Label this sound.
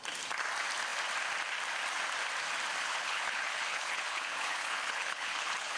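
applause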